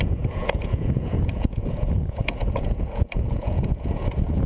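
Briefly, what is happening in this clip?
Wind buffeting the microphone of a camera mounted on a fat-tire mountain bike riding fast down a dirt trail. A steady low rumble runs throughout, with small knocks and rattles from the bike going over the ground.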